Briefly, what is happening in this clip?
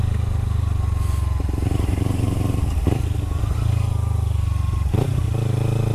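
Kawasaki sport bike's engine running under way.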